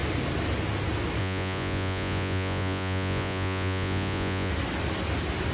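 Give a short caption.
Steady background noise of a running factory floor, machinery and air handling together making an even rushing noise with a low rumble.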